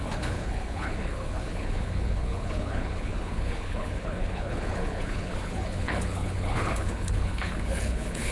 Su'ao Township, Yilan County - walking in the Market
Vegetable market next to the port, Zoom H4n+ Soundman OKM II